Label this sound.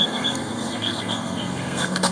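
bird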